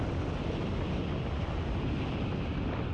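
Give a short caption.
Wind buffeting the microphone while riding a bicycle.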